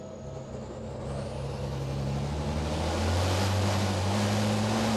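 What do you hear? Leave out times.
Race truck's turbodiesel engine pulling under load.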